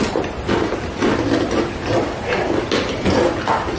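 Ridged wavy potato chips being chewed: irregular, crisp crunches close to the microphone.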